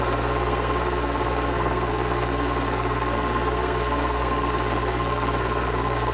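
Super 8 film projector running: a steady motor and fan whir with a constant hum, unchanging throughout.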